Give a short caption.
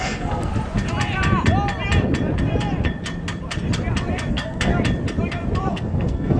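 Unclear shouts and calls from footballers on the pitch, heard from the stand over wind rumble on the microphone.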